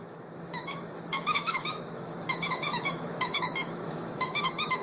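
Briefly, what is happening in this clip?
Rapid high-pitched squeaks in short bursts of several at a time, repeating over and over.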